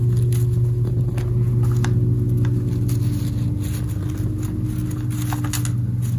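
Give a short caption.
Dzungarian hamster rustling and scratching in wood-shaving bedding: scattered light crackles and scrapes. Under them runs a steady low electrical hum.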